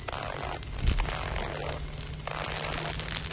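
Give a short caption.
Rally car intercom feed with the voices gone: steady hiss and crackle with a thin high whine that wanders up and down in pitch.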